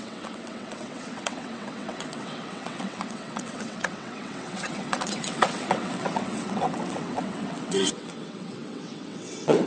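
Handling noise from a plastic-cased voltage stabilizer and its rubber power cord: scattered small clicks and taps, with a short loud burst about seven and a half seconds in and a louder knock near the end, over a steady low background hum.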